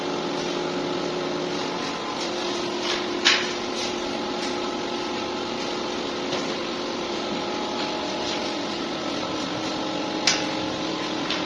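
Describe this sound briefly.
Steady machine hum with several held tones, broken by a handful of sharp knocks and clicks.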